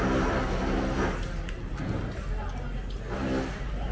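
A motor revving loudly in two bursts. The first lasts about a second at the start, and a shorter one comes near the end.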